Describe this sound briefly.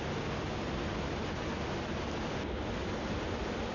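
Steady rushing water: an even, toneless hiss that holds at one level.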